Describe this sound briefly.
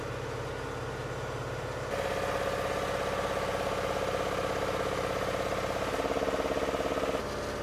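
An engine running steadily with a pitched, many-toned hum.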